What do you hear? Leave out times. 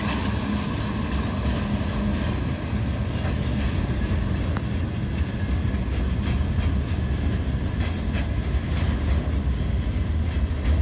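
Freight train wagons rolling past close by: a steady low rumble of wheels on rail with a running clickety-clack of wheelsets crossing rail joints.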